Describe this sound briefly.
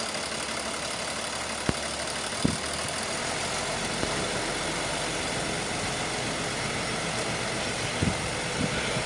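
Small diesel shunting locomotive running as it slowly moves a string of passenger coaches.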